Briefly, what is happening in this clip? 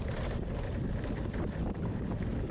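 Steady, loud wind buffeting an action camera's microphone on a downhill mountain-bike run, with scattered clicks and rattles from the bike over rough ground.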